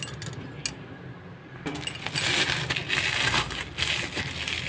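Dense crackling and crinkling as something is crumbled by hand over a pan of poha, starting about two seconds in, after a few light clicks.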